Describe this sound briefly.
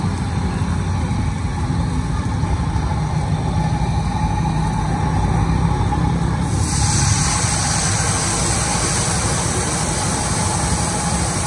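A wide pan of rice noodles hissing and sizzling over high heat, with a low steady rumble underneath.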